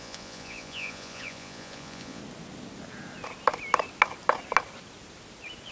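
Wooden pestle pounding in a wooden mortar: five sharp knocks in quick succession, about four a second, a little past the middle. Faint bird chirps before and after.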